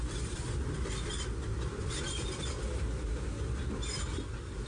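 A Disneyland Railroad train hauled by steam locomotive Ernest S. Marsh #4, heard from aboard a passenger car. Its wheels on the track make a steady low rumble, with light clicks and clatter about once a second.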